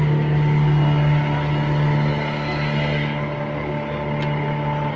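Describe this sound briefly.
Tour boat's engine running steadily, heard from on board: a low, even hum with a regular throb underneath.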